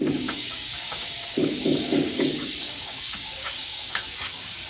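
Hand sanding of a white-painted eave soffit with sandpaper, a steady scratchy hiss.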